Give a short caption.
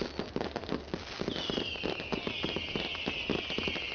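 Aerial fireworks going off in rapid succession, with dense bangs and crackling throughout.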